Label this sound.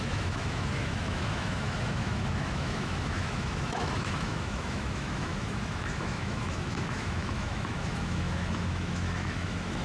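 tennis ball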